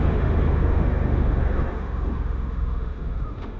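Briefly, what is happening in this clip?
Wind rushing over the microphone while riding a Suzuki GSX-8S, with the motorcycle's parallel-twin engine running steadily underneath.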